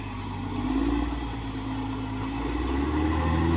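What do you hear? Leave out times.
Caterpillar crawler bulldozer's diesel engine running under load while pushing earth.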